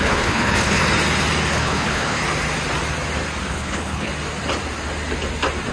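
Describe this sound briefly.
A diesel passenger train pulls out of the station.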